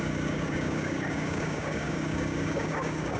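Motorbike engine running steadily under way, with dogs barking a few short times over it.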